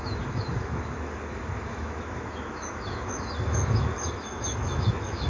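A honeybee swarm in flight, a low droning hum. A bird chirps over it in quick runs of short falling notes, busier in the second half.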